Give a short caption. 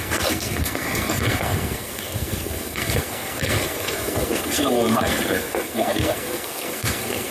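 A football kicked at a small goal on an outdoor court.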